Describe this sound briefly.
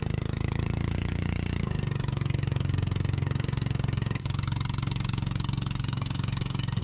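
Small engine of a motorized outrigger boat running with a rapid, even pulsing.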